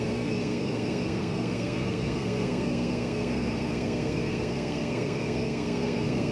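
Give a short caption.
Steady drone of ship engine-room machinery running, a constant hum with several steady tones over a broad mechanical noise.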